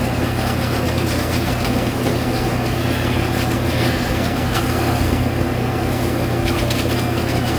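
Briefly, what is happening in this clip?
Shaving brush working lather over a bald scalp, a faint irregular scrubbing, over a steady low mechanical hum.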